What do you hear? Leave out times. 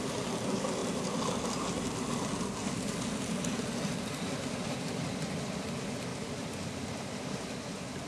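Train wheels rolling on track: a steady rumbling rattle of wagons running on rails.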